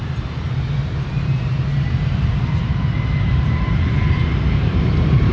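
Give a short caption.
Boeing 757-300 jet engines spooling up for takeoff.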